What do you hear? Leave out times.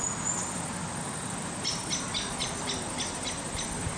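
Outdoor insect chorus, a steady high buzz.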